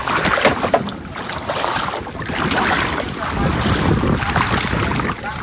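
Splashing and sloshing in shallow floodwater, with wind buffeting the microphone.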